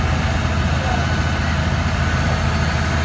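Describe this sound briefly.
An engine idling steadily, a low even hum with no change in speed.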